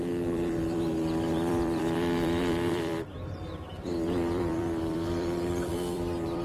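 A boy imitating a bumblebee with his mouth: a steady buzzing hum through pursed lips, held for about three seconds, a short break for breath, then a second long buzz.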